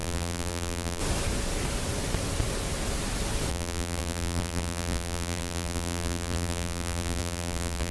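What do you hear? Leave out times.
Loud, steady hiss with a low rumble underneath, picked up by a nest camera's outdoor microphone; no bird calls stand out from it.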